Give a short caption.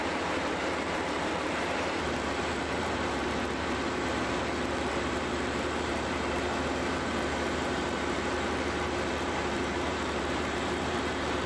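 Diesel engine of an HST (Class 43) power car running steadily at low speed.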